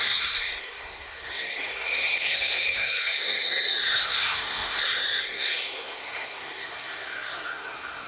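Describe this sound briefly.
Handheld circular saw cutting through wooden fence boards to trim them flush with the gate's 2x4 frame, in several loud passes with quieter runs between them. The motor's pitch rises and falls in arcs with each pass as the blade bites into the wood and frees up.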